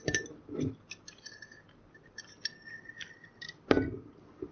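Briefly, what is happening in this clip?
Close-up eating sounds: flaky pastry being torn by hand and chewed.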